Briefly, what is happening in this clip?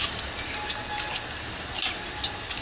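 Mostly quiet, with a few faint scattered clicks as salt is added to an aluminium pan of flat beans in water.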